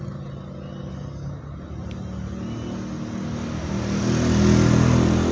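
Small motorcycle engines going by on a road: a steady engine hum that swells from about halfway as a motorcycle approaches and is loudest near the end.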